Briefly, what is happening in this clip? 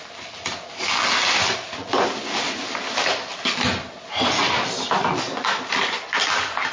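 Packaging being handled and opened: crinkling of plastic and paper in irregular bursts.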